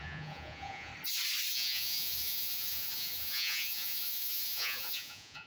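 Compressed air hissing from a blow gun in long blasts, starting suddenly about a second in, swelling several times, and briefly stopping just before the end.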